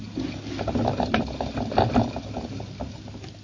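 A pet hamster scurrying fast, its claws and the plastic it runs on making quick, irregular clicks and rattles.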